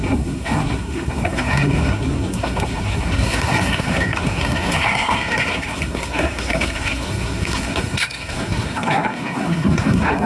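Herbst jaw crusher running under load while an excavator bucket feeds it stone rubble: a loud, continuous clatter and grinding of stone. Late on, crushed stone pours off the conveyor onto the output pile.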